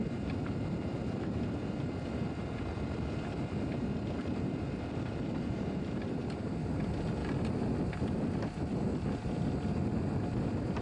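12 V electric net hauler running steadily as it pulls a fishing net aboard, a continuous motor hum over a low rumble of wind and water. The sound fades out near the end.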